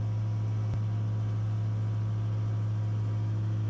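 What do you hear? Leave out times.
Compact loader tractor's diesel engine running at a steady speed, heard from inside the closed cab as a steady low drone.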